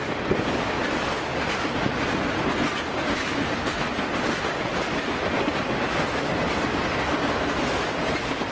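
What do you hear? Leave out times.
A train of autorack freight cars rolling past close by: the steady, loud rumble and clatter of steel wheels on the rails.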